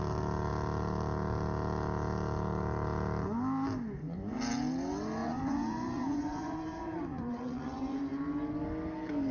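A Lamborghini Huracán Performante and a tuned BMW G80 M3 drag racing. The engines are held at high, steady revs on the start line. About three seconds in they launch, and the engine note drops, then climbs again through the gears with a short dip at each upshift.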